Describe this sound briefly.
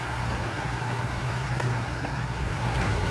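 A handful of light metallic clicks as wire spade connectors are worked off and onto the terminals of an HVAC condensing unit's 40/5 dual run capacitor, over a steady low hum.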